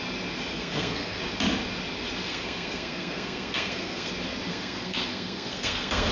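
Steady hum of operating-room equipment and ventilation, with a few short knocks and clatters; the loudest and longest comes near the end.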